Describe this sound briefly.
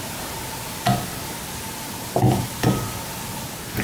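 Glass tumbler knocked as a lemon mojito is built.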